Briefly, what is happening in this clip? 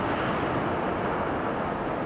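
Explosive rock blast on a canyon cliff face.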